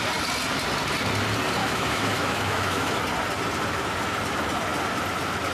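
A boat engine running steadily, with a steady high whine over a continuous noisy rumble.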